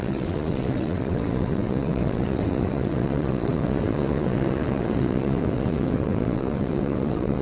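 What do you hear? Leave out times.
Sea surf washing and breaking on a beach, with wind buffeting the microphone.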